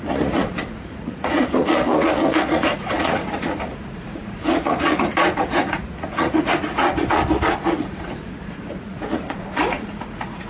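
A knife sawing through a cardboard Tetra Pak milk carton to cut it open into a food dish, in several bursts of quick back-and-forth rasping strokes.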